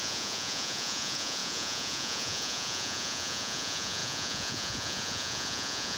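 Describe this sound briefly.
Steady, even rush of water over a flooded road, with no change.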